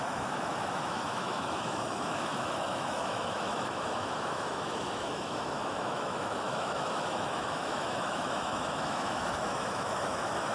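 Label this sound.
river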